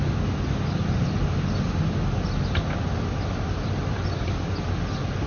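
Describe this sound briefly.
Steady low background rumble, with a few faint light clicks.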